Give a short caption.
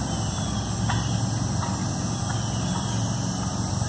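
Wild turkeys clucking now and then from their roost in the trees: short scattered clucks, with a few higher falling chirps. Under them runs a steady high hiss and a low hum.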